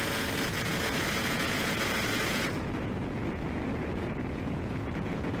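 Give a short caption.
Onboard view of a Multiplex Easy Star RC plane: its electric pusher motor whines steadily.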